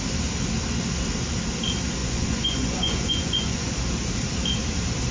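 Haas CNC control keypad beeping as keys are pressed: seven short high beeps, starting about two seconds in, three of them in quick succession near the middle. A steady low hum runs underneath.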